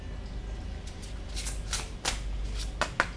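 A deck of tarot cards being handled on a wooden table: a card laid down, then the deck picked up, with a run of quick light clicks and rustles of card against card.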